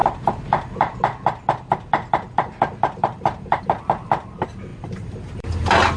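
Cleaver mincing garlic on a wooden chopping board: steady knocks about four a second, stopping about four and a half seconds in. Near the end, a louder clatter and two sharp clicks come from the gas stove and frying pan.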